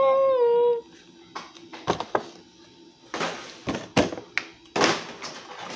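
A talking Chamoy toy doll sounding a high, held voice-like tone that dips in pitch and stops about half a second in. After it comes a scatter of knocks and thumps from handling and moving things about.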